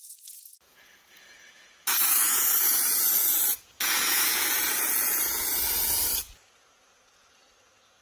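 Aerosol can of rust remover spraying in long hissing blasts. The first starts about one and a half seconds in and lasts under two seconds. After a brief break a longer blast follows, and a third starts near the end.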